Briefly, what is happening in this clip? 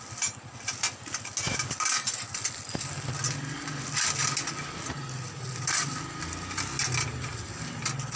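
Clear plastic wrapping crinkling and rustling in irregular crackles as hands pull wire oven accessories out of it, with occasional light clinks of the metal parts.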